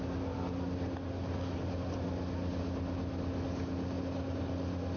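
Coast guard patrol vessel's diesel engines running with a steady low drone, over a constant hiss of wind and water.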